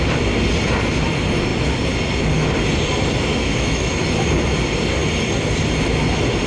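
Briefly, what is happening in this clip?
Seoul Subway Line 2 train heard from inside the car: steady rumble of wheels on rail under a high, steady whine from the drive.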